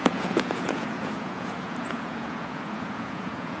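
Steady, fairly quiet background noise with a few light clicks in the first second or so, from the camera being handled while it is brought to focus.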